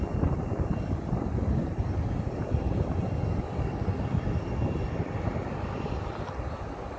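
Rumble of a Boeing 737's jet engines as the airliner climbs away after takeoff, slowly fading.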